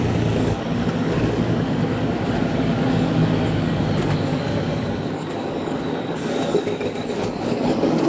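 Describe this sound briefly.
Heavy truck running at highway speed, heard from inside the cab: a steady engine drone with road and tyre noise.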